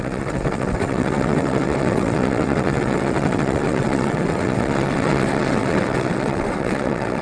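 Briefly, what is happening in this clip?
Optimus Nova multi-fuel pressure stove burner running with a steady rushing hiss, its fuel now vaporising to give a blue flame.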